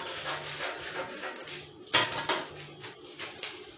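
Paper sewing pattern rustling and crinkling as it is folded and pressed flat on a glass tabletop to close a dart, with two sharp clacks a little past halfway as metal scissors are set down on the glass.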